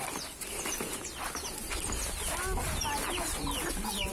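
Farmyard chickens clucking, with many quick, high, falling chirps building up from about halfway through.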